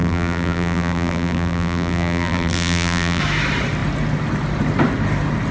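A steady low machine hum with a background hiss, a louder hiss rising suddenly about two and a half seconds in and fading about a second later, and one sharp click near the end.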